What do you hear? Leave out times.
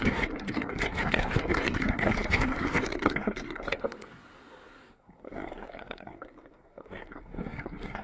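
Scuba diver breathing through a regulator underwater: two long rushes of exhaled bubbles.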